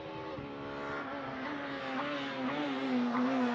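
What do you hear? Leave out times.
Rally cars at full attack on a tarmac stage, one after another: engines revving hard, the pitch climbing and dropping through gear changes and braking as each car comes through and passes by.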